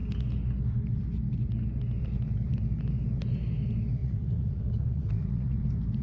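Amtrak Cascades passenger train running: a steady low rumble with scattered light clicks and ticks, and two brief hisses, about one second and three and a half seconds in.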